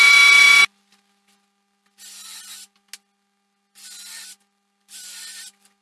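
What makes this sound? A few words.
planer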